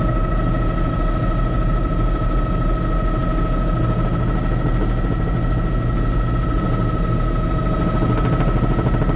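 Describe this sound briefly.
Helicopter in flight: steady rotor and engine noise with a constant high whine over a heavy low rumble.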